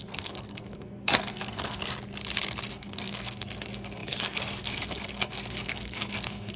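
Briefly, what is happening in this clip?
Clear plastic bag crinkling as a car-radio wiring harness is handled and pulled out of it.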